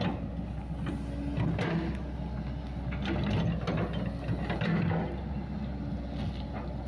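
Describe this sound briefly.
Hydraulic excavator levelling soil.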